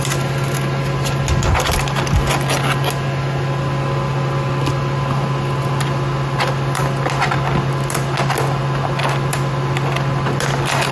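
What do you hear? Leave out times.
Scattered light plastic clicks and crackles as a 3D print and its thin printed wall are flexed and peeled off the FlashForge Adventurer 4's removable build plate.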